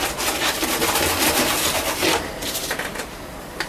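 Gloved hand dabbing and pressing resin-wet fiberglass reinforcement into the inside of a hollow armour thigh shell: a quick run of soft scratchy taps and rustles, with a louder bump a little past two seconds in and a faint click near the end.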